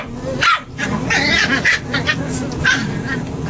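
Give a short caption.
Jack Russell terrier puppies play-fighting, yapping with dozens of short, high-pitched barks and yips in quick runs of two to four.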